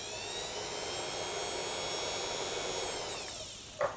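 A 500 W, 100 V DC CNC spindle motor spinning up free to a steady high whine under its speed-control knob, then winding down near the end. A sharp click follows about four seconds in as the knob is switched off.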